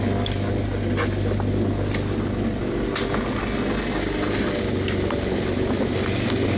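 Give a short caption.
A steady low motor hum, an even drone with no rise or fall, with scattered faint clicks over it.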